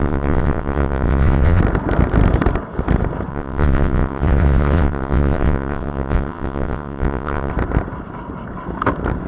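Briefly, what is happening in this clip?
Wind buffeting an action camera's microphone on a fast bicycle descent, a loud, rushing, gusting noise.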